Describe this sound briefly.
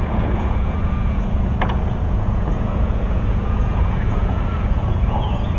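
Outdoor ambience with a steady low rumble and a faint wavering high tone. A few sharp knocks of someone moving about on a wooden dock stand out.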